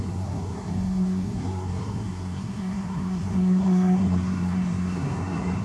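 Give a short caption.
Boeing 777 twin jet engines during touchdown and landing rollout: a broad rushing roar over a steady low hum.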